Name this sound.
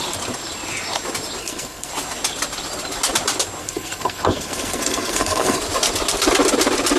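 pigeon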